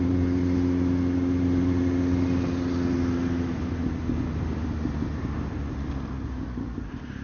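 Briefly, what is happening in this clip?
Motorcycle engine and road noise while riding.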